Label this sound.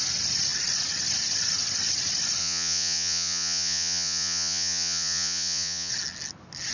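fishing reel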